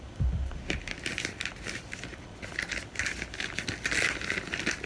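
Thin plastic packaging crinkling and crackling as it is handled and pulled open, in an irregular run of crackles that starts about half a second in and is loudest about four seconds in.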